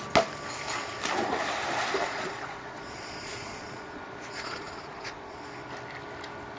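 A sharp click, then a splash of water about a second in as a small dog leaps into a swimming pool. Quieter water lapping follows while it swims.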